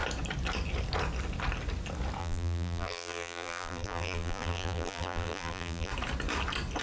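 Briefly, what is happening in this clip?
Close-miked eating sounds.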